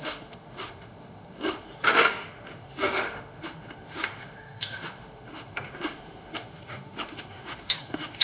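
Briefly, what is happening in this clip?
Close-up eating sounds: chewing and biting of food such as bean-sprout vegetable salad and fried tempeh.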